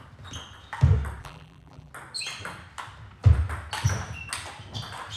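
Table tennis rally: the ball clicks sharply off the paddles and table in quick succession, with a few short high squeaks and two heavier thumps.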